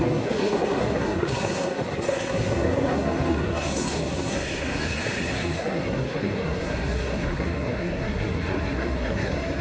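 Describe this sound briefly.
Covered hopper cars of a freight train rolling past close by, with a steady wheel-on-rail rumble.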